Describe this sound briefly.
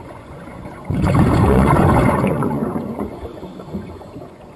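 Scuba diver breathing through a regulator underwater.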